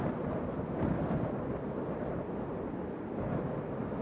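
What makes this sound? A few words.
wind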